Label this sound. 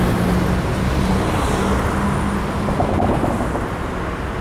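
bus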